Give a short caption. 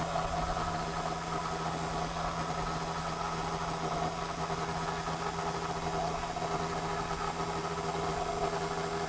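A CNC router's 500-watt spindle running steadily, its motor fan slightly out of balance.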